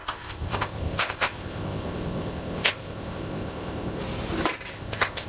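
A few light metal clicks and knocks of connecting rod parts being handled on an outboard V6 crankshaft, spaced out over several seconds, over a steady low shop hum.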